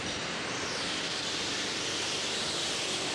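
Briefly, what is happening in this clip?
Steady, loud rushing noise.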